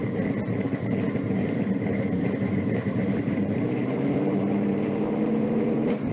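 A car engine running loudly, its pitch rising in a rev between about three and a half and five and a half seconds in, then cut off and fading out to silence about a second later.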